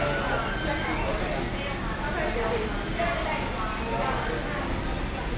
宜蘭市南門里, Yilan City - In the fast food restaurant
McDonald's, Ordering counter
Sony PCM D50+ Soundman OKM II
Yilan City, Yilan County, Taiwan, 5 July 2014